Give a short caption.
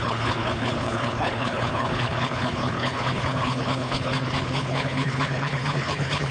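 John Deere super stock pulling tractor's turbocharged diesel engine running at the starting line with a pulsing low idle.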